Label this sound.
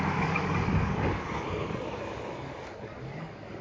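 race car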